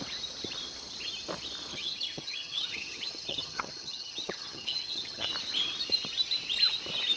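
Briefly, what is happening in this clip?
Early-morning chorus of many birds, with dense overlapping high chirps and short trills throughout, and scattered soft clicks.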